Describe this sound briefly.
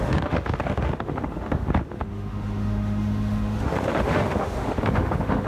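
First-generation Mazda RX-7's carbureted rotary engine heard from inside the cabin, pulling up through the gears with its pitch rising.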